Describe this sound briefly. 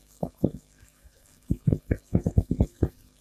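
Irregular soft thumps and bumps through the PA microphones.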